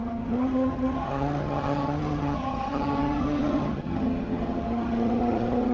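Mazda RX-8 race car's twin-rotor rotary engine running hard, its pitch rising and falling, with a sudden dip about three and a half seconds in before it holds steady.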